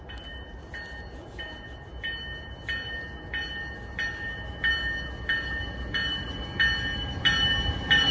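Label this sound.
train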